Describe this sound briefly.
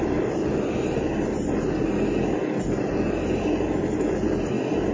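RONX butane torch burning with a steady hiss, its flame heating a sterling silver bezel wire ring to flow silver solder at the joint.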